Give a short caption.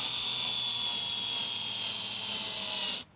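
Cordless drill-driver running steadily as it drives a screw to fix a magnetic hinge plate to a wooden cabinet door. Its whine shifts a little in pitch as the screw goes in.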